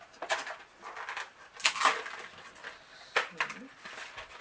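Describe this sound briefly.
Cardboard candy box being torn open and handled in irregular rustling, crackling bursts.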